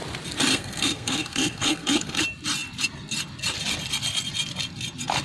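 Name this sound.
knife scraping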